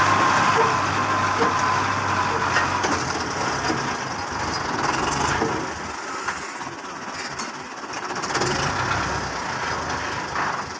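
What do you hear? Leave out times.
Belarus tractor's diesel engine working hard under load, pushing a heavily loaded trolley with its wheels in loose soil.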